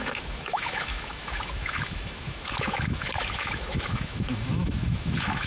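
Irregular small splashes and drips of shallow muddy water as snails are scooped up by hand and water runs off the fingers, in scattered clusters with quiet gaps between.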